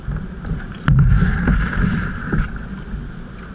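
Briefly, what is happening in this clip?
A canoe being paddled: the paddle swishing and splashing through the water in strokes.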